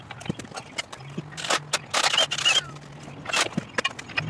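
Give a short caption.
Irregular metal clanks and knocks from hand tools and parts being handled at a skid steer's hydraulic pump, in two clusters of several sharp knocks with lighter clicks between.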